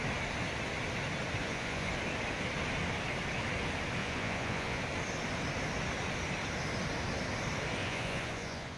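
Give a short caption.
Steady rush of river water flowing over a broad, shallow rock bed.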